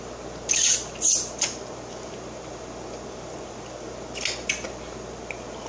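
Eating fried chicken close to the microphone: three crunchy crackles as the skin is bitten, about half a second in. Two short sharp clicks follow about four seconds in.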